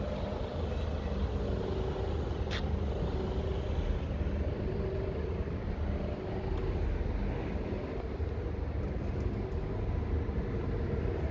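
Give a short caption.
Steady low mechanical drone of an engine running, with a rumble that flickers in level like wind on the microphone.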